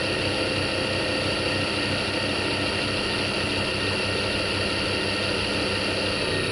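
Harrison lathe's electric drive motor running unloaded, belts off, powered from a variable frequency drive on its test run after rewiring: a steady whine over a low hum.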